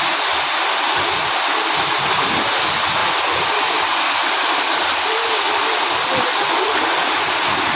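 Waterfall pouring down onto a man standing beneath it and splashing into a shallow rocky pool: a steady, dense rush of falling water.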